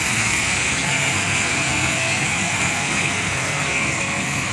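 Water poured into hot oil and spice paste in a non-stick wok, sizzling and hissing steadily as it boils off on contact. The hiss is loud and even, and cuts off suddenly at the very end.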